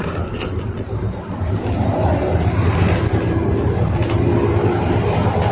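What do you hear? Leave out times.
Inside a GAZelle Next minibus under way: the steady low drone of its Cummins 2.8-litre four-cylinder diesel mixed with road and tyre noise, and a few light rattles from the cabin.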